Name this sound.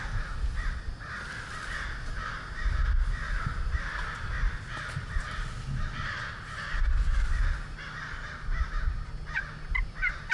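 turkey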